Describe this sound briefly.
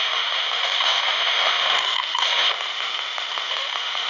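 Ghost box: a RadioShack pocket AM radio sweeping rapidly through the AM band, giving steady static broken by a fast, regular run of clicks as it steps from frequency to frequency.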